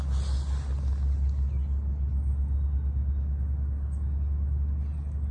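Low, steady wind rumble buffeting the microphone outdoors.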